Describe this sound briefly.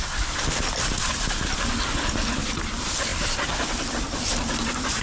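A dog panting in quick breaths.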